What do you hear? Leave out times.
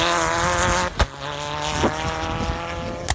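Rally car at full throttle on a gravel stage, its engine note climbing and dropping again and again as it shifts through the gears, with three sharp cracks along the way. It fades as the car pulls away into the distance.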